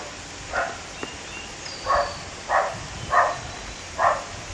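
A dog barking: five short barks at uneven spacing, with a faint high bird chirp among them.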